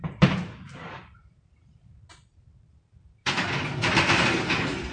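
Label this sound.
oven rack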